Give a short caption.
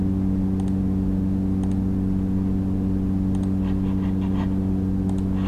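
Computer keyboard typing in several short runs of keystrokes over a steady low hum.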